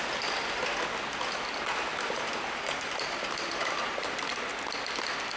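Horizontal labeling machine running with a steady mechanical noise, while labelled plastic tubes rattle over its roller conveyor and drop into a cardboard box in a string of light, irregular clicks and knocks that come thickest a few seconds in.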